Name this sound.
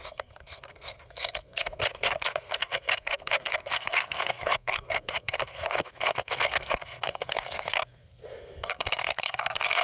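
bicycle pump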